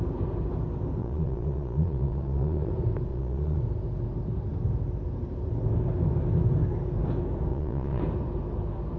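Manchester Metrolink tram heard from inside while running along the track: a steady low rumble of wheels and running gear with a steady hum over it.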